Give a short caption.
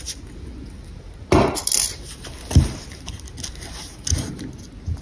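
Light clicks and taps of small watchmaker's tools handling parts on the bench.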